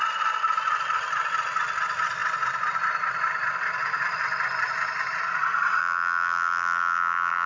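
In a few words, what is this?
model train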